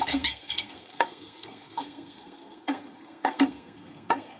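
Wooden spatula scraping and knocking against a kadai as fried onion and capsicum pieces are pushed out and drop onto a steel plate: about ten irregular knocks, some with a short ring, over a faint hiss.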